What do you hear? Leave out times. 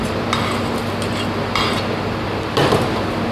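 A chef's knife scraping across the top of a cup of rice to level it, with faint short scrapes.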